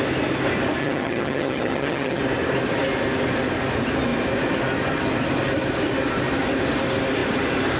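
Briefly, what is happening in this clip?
Double-stack container train's loaded well cars rolling past, steel wheels running steadily on the rails with a faint clickety-clack.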